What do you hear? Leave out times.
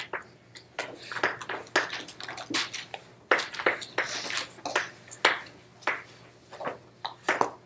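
Chalk tapping and scraping on a chalkboard as words are written out, in quick, irregular short strokes.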